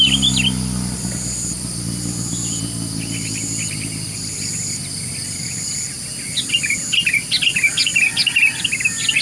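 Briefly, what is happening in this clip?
Sooty-headed bulbul (kutilang) singing in bursts of quick chirpy phrases.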